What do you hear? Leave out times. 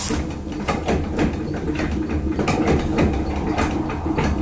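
LG inverter direct-drive top-load washing machine starting a spin cycle.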